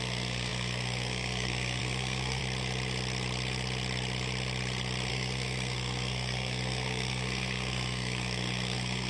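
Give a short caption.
Oliver 66 tractor's four-cylinder engine running, heard close to its upright exhaust stack.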